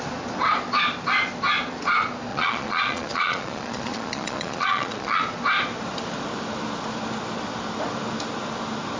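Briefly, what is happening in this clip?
Puppy yapping in short, high-pitched barks, in three bouts.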